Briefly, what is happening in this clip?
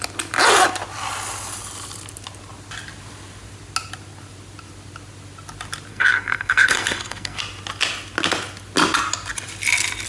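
Small silicone and plastic things being handled over a glass tray.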